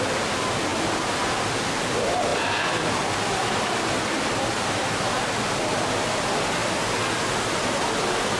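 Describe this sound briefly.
Steady rush of falling water from the water features of an indoor tropical-forest habitat.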